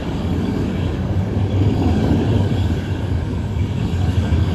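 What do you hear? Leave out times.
Passenger coaches of an electric-hauled train rolling past on the rails.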